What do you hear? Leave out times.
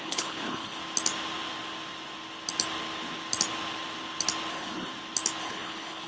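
Computer mouse button clicks, about a dozen at uneven intervals, many in quick pairs. Under them is a faint steady electrical hum and hiss.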